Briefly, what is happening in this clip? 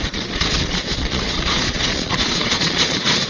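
Wind buffeting the microphone in an uneven rumble, with irregular crackling rustle over it.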